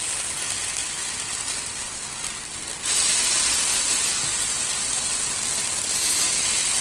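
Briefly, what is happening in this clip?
Dal vada batter sizzling as spoonfuls drop into the cups of a hot, oiled appe pan.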